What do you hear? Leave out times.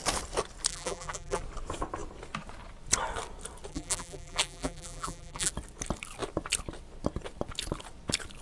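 Close-miked chewing of food: a person's mouth crunching and biting, with many small crisp crunches coming irregularly throughout.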